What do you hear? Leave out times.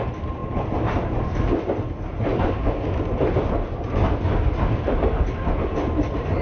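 Former Tokyo Metro Ginza Line electric railcar running on jointed single track, heard from inside the driver's cab: a steady running rumble with wheels clicking over rail joints.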